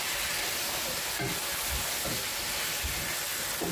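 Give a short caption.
Chicken pieces sizzling as they fry in a pan on a gas hob, stirred with a wooden spatula, with occasional knocks of the spatula against the pan.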